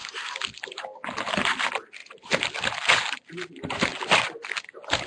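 Plastic wrapping on a trading-card box being torn and handled, crinkling and rustling in irregular bursts of about a second each.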